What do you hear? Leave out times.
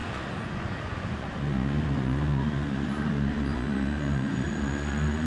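City street traffic running steadily.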